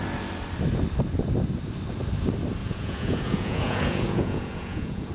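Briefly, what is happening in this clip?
A Taiwan Railways DR2800 diesel multiple unit runs past at speed.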